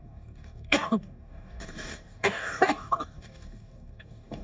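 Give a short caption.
A woman gagging and coughing on a bite of century egg.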